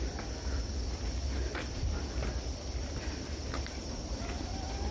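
Footsteps on a dirt forest trail, a few scattered crunches about two seconds apart, over a steady high-pitched insect drone and a low rumble of wind.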